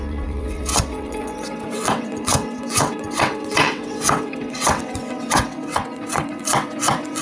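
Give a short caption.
Chef's knife slicing a carrot into thin strips on a wooden cutting board.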